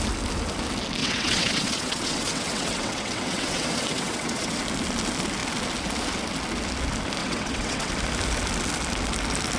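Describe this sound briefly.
Garden hose with a spray nozzle watering bare soil.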